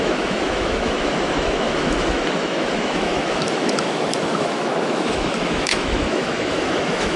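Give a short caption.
Mountain river running over rocks: a steady, even rush of water. A few sharp clicks cut through it.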